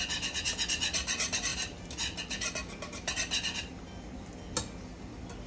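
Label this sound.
whisk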